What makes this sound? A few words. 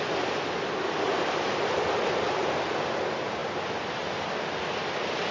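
ocean waves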